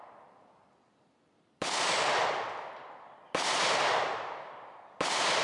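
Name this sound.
pistol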